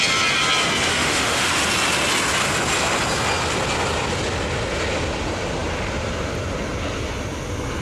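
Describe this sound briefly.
Airbus A321 jet airliner's twin engines at takeoff thrust as it lifts off and climbs away: a loud, steady roar.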